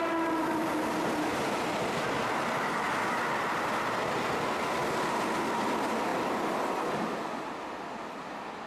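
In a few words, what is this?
train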